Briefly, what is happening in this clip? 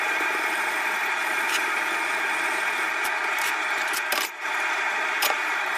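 Steady running noise of a machine, with a few light clicks.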